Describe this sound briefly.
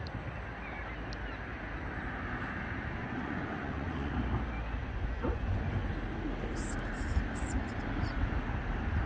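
Wind buffeting the microphone in uneven gusts over the steady rush of a fast, swollen, choppy river.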